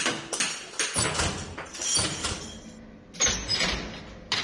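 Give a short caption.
Metal air-filter canisters clanking and clattering while they are handled, pressed in a foot-operated spot welder and tossed onto a pile of finished filters.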